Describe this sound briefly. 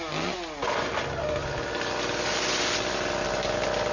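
Chainsaw revving up and down while cutting up a large tree, with engine noise underneath. The sound changes abruptly several times.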